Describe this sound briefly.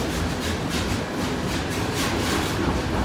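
Freight train cars rolling past close by, a loud steady rumble with the wheels clacking over rail joints.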